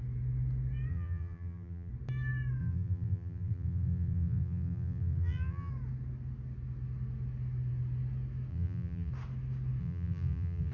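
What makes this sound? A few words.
cat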